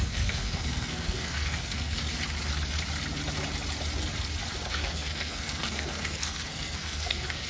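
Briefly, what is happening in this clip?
Small artificial waterfall trickling and splashing down a rock face into a pool: a steady watery hiss over a low hum.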